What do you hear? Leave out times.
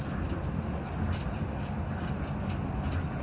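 Tokyo Monorail car running at speed, heard from inside the cabin: a steady low rumble from its running gear along the beam, with faint scattered clicks and rattles.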